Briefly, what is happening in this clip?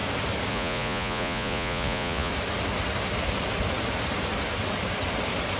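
Small stream waterfall cascading over rocks into a pool.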